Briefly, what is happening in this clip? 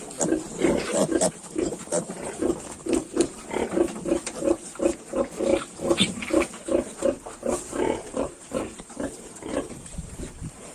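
Yorkshire sow and her 22-day-old piglets grunting while the piglets nurse: a rapid, continuous run of short grunts, with small clicks and knocks from the jostling litter.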